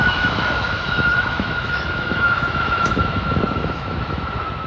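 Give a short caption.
Jet engines of a FedEx three-engine McDonnell Douglas widebody freighter rolling out after touchdown: a steady whine whose pitch slowly falls as the engines spool down, over a low rumble.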